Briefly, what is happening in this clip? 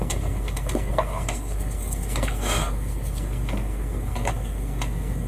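Scattered light clicks and taps of small metal cog embellishments being picked up from a plastic cutting mat.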